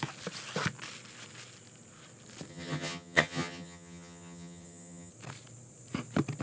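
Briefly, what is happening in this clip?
Unpacking noises as hands lift paper product boxes out of a cardboard shipping box lined with bubble wrap: scattered rustles, crinkles and light knocks, a few at a time.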